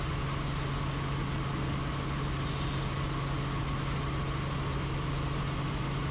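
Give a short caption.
Helicopter running steadily, a constant loud drone: a low hum and a higher whine over an even rush of noise.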